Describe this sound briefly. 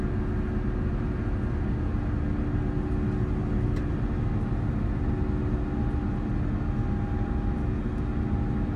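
Airliner cabin noise during the climb after takeoff: a steady rush of airflow and the drone of the Airbus A350's Rolls-Royce Trent XWB engines heard from inside the cabin.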